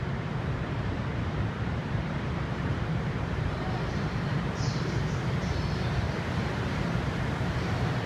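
EF510 electric locomotive hauling a train slowly into a terminal platform: a steady low rumble, with a brief high-pitched squeal about four and a half seconds in.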